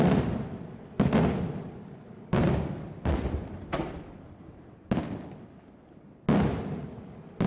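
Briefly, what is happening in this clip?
Daytime fireworks.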